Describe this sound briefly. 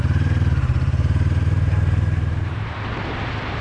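CFMoto 650NK's parallel-twin engine running with an even, pulsing exhaust note as the bike pulls away and gets under way.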